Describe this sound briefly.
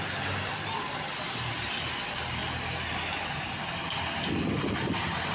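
Busy street-market ambience: many people's voices over steady traffic noise.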